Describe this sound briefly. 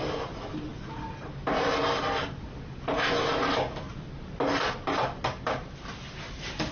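Kitchen knife chopping on a plastic cutting board: irregular taps and knocks.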